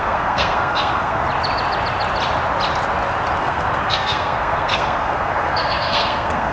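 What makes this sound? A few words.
bird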